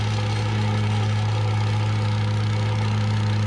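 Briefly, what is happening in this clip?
Vibratory plate compactor's small gasoline engine running steadily while the plate compacts the dirt-and-gravel subgrade, a steady low drone.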